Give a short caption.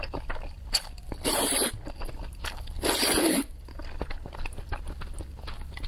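A person slurping noodles from spicy soup.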